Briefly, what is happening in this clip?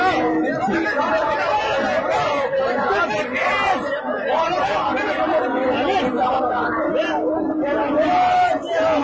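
Crowd chatter: many voices talking over one another at once.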